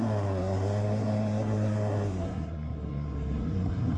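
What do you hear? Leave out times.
A vehicle engine revving hard again and again.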